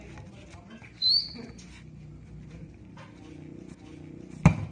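A volleyball struck hard by hand near the end, a single sharp slap. About a second in comes a short, high chirp that rises in pitch, the loudest sound here.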